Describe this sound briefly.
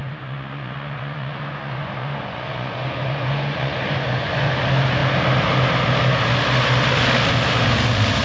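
Boeing B-29 Superfortress's four Wright R-3350 radial engines and propellers droning as the bomber comes in low over the runway to land.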